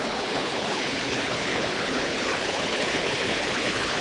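Stream water rushing, a loud steady noise without a break.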